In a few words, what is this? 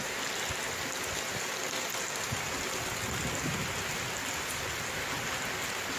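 rain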